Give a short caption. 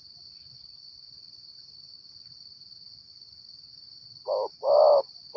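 Steady high buzz of insects.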